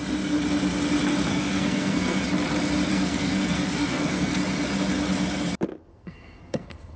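Horizontal bandsaw running and cutting 4140 steel hex bar: a steady motor hum with a hiss over it. It cuts off abruptly about five and a half seconds in, followed by a faint click or two.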